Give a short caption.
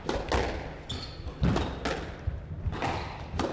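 Squash rally: the rubber ball strikes rackets and the court walls in a quick, irregular run of sharp smacks, with short high squeaks of court shoes on the wooden floor between the shots.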